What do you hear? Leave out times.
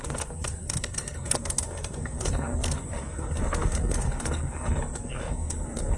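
Mountain bike ridden over a rough, uneven dirt path, with wind rumbling on the microphone and the bike rattling and clicking over the bumps.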